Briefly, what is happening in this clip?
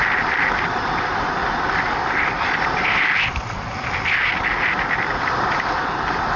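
Steady rush of wind over the microphone and tyres rolling on asphalt from a bicycle moving at about 40 km/h.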